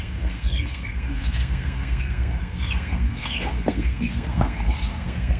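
Short high-pitched animal chirps, several falling quickly in pitch, scattered over a low steady hum with a few light clicks.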